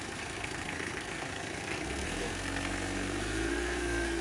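Mitsubishi L300's diesel engine running at idle, then revved up about one and a half seconds in and held at a higher, steady speed. The mechanic diagnoses the engine with low compression from carbon deposits on the valves.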